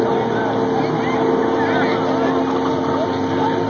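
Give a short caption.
Snowmobile engine running at steady high revs as the sled skims across open water.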